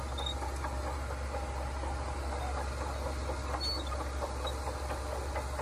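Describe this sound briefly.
Heavy diesel earthmoving machinery running steadily: a deep, constant engine drone overlaid with a continuous light metallic rattle, slowly getting louder.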